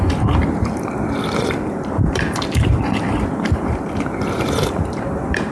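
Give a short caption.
Close-miked mouth sounds of a person eating fish head soup.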